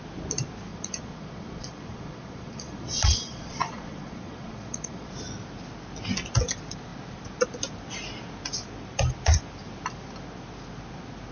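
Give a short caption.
Scattered clicks from a computer mouse and keyboard keys over near-silent room tone.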